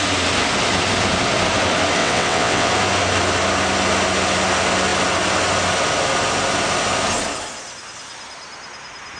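1996 Ford Bronco's 351 Windsor V8 idling steadily through its stock exhaust and long factory muffler, then cutting off about seven seconds in as the engine is shut down.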